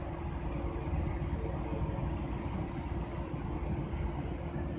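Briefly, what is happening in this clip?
Truck engine and road noise heard from inside the cab while driving: a steady low rumble with a constant droning hum.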